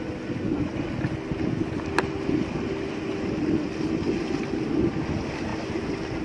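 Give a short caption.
Steady hum of a motor outrigger boat (bangka) with wind on the microphone and water washing around the bamboo outrigger.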